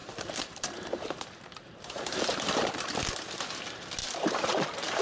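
Dry twigs and branches of a bare bush thicket crackling, snapping and rustling as they are pushed through and bent aside. The snaps are sharp and irregular, ease off briefly just before two seconds in, then come thicker.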